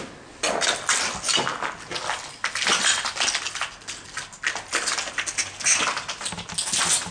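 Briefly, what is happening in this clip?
Footsteps crunching over rubble and broken plaster on a debris-strewn floor, with irregular crackling and clinking as the debris shifts underfoot.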